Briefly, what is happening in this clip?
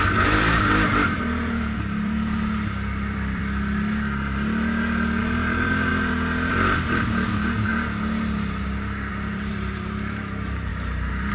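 ATV engine running as the quad is ridden through deep snow, its note rising and falling with the throttle.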